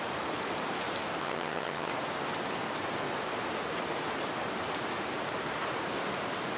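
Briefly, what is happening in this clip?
Heavy rain falling steadily, with scattered sharp drop ticks over the even hiss.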